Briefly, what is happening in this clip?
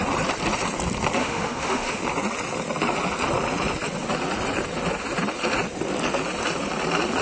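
Old air compressor running steadily while the well's discharge pipe sputters out air and water: the well being blown clean with compressed air.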